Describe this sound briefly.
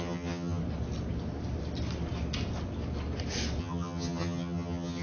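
People eating a seafood boil in butter sauce: chewing, with scattered short wet smacks and clicks, over a steady low hum.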